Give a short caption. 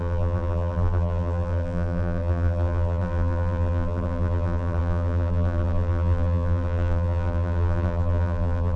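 Semi truck driving at a steady speed.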